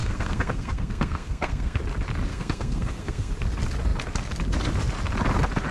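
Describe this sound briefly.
Mountain bike descending a dirt woodland trail, heard from a helmet-mounted camera: steady wind noise over the microphone with tyre noise on dirt and leaves, and frequent rattling knocks from the bike over bumps.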